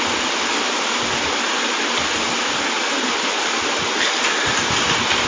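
A steady, even hiss of background noise, with faint low rumbles now and then.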